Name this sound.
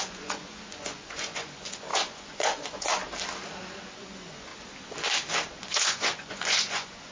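slime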